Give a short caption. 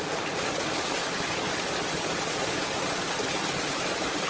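Water gushing from a pipe into a concrete hatchery pond, splashing steadily with an even rush of water.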